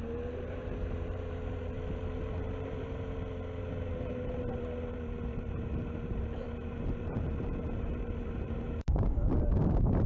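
Light aircraft's piston engine and propeller running at a steady speed, the pitch rising briefly at first and then holding as an even drone. About nine seconds in it cuts to loud wind buffeting the microphone.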